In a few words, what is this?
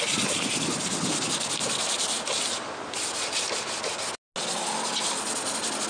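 charcoal drawing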